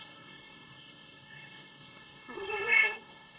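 A young kitten meowing twice near the end, two short high-pitched calls a little over a second apart.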